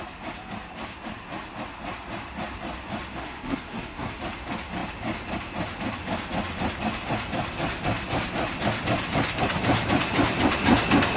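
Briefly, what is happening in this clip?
Russian Class Ov steam locomotive working past under steam: a rapid, even beat of exhaust chuffs with hissing steam.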